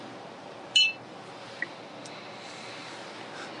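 Steady background hiss with one short, bright high-pitched ping about a second in. A man's voice starts a greeting at the very end.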